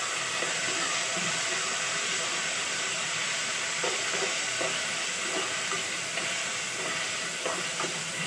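Chopped tomatoes and onions sizzling steadily in hot oil in an aluminium pressure cooker, stirred with a metal spatula that clicks and scrapes against the pot now and then.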